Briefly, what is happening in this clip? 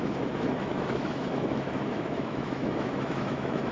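Wind rushing over the microphone of an action camera on a moving motorbike, with a steady low hum from the bike's engine underneath.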